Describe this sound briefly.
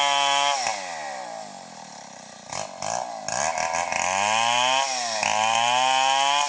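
Stihl 070 two-stroke chainsaw ripping a teak log lengthwise.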